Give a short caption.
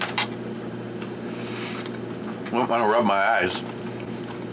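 Crackling and rustling of a plastic snack pouch being handled, in clusters of short clicks, over a steady low hum from the room. Three brief muttered vocal sounds break in.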